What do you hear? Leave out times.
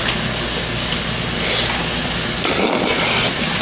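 Eating sounds of mala tteokbokki taken from a spoon.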